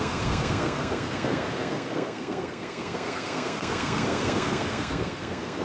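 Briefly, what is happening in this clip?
Wind buffeting the microphone: an uneven, gusty low rumble over a steady rushing noise.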